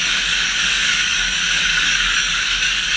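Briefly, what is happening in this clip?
Sport motorcycle ridden hard around a track, heard from the rider's own bike: the engine revs climb.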